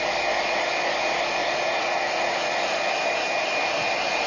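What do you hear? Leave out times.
Handheld iTeraCare terahertz wand running with a steady, hair-dryer-like fan whir.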